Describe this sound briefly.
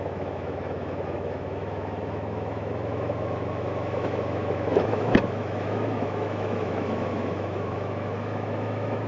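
Yamaha R3's parallel-twin engine running steadily as the motorcycle rides through standing floodwater, with the hiss of the tyres cutting through the water.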